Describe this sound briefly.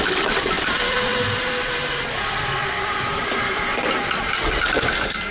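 A tracked robot's drive motors and treads whirring and rattling in bursts as it drives and turns.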